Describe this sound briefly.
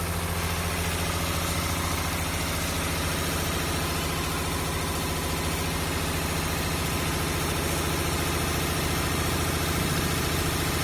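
Six-spindle CNC needle winding machine running, its needles stroking rapidly as they wind wire onto brushless-motor stator cores: a steady mechanical drone with a fast, even rhythm.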